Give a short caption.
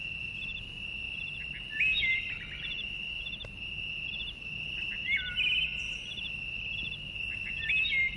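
Wildlife-style ambience: a steady, high-pitched pulsing trill.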